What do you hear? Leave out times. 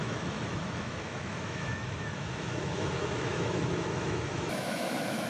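Big shorebreak waves from a tropical-storm swell breaking and washing up the beach, a continuous rushing noise.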